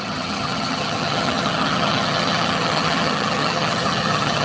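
Diesel locomotives of a freight train, a Canadian National unit leading a Grand Trunk unit, running past. It is a steady engine drone that grows a little louder over the first second or so, then holds.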